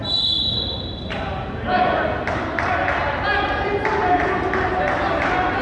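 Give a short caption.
Spectators and coaches shouting and cheering during a wrestling bout, several voices nearly continuous and echoing in a large gym, with a few knocks mixed in.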